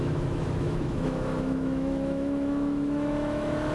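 V8 race car engine under hard acceleration, heard from inside the cabin. Its pitch dips about a second in, then climbs steadily as the car gathers speed.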